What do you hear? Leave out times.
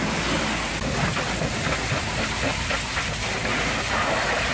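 High-pressure hot-water washer jet blasting against a vehicle's wheel, wheel arch and mudflap: a steady hiss of spray with water spattering on rubber and metal.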